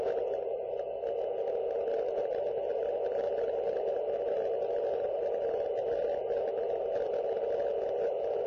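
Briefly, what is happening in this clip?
Steady static hiss from a handheld two-meter FM transceiver's speaker with the squelch open and no voice coming through. It comes on suddenly.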